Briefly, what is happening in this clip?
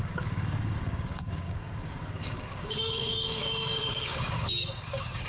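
Street traffic running steadily.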